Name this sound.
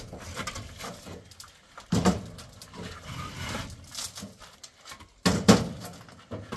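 tool blows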